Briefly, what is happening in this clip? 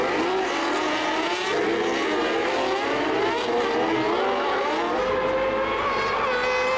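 Several kartcross buggies racing together, their high-revving motorcycle engines rising and falling in pitch through throttle and gear changes.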